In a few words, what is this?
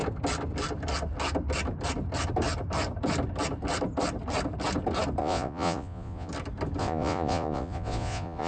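ratchet wrench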